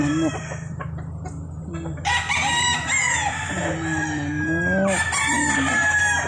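Rooster crowing: one long crow begins about two seconds in, and another call follows near the end.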